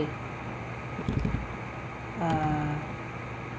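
Steady low hum and hiss of microphone background noise after a moment of dead silence at the start, with a man's hesitant 'uh' and a few faint clicks about a second in.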